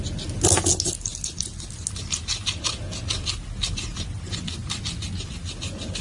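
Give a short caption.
Hairless guinea pig biting and chewing a raw green vegetable: faint, quick crunching and gnawing.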